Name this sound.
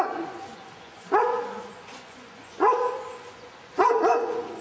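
dog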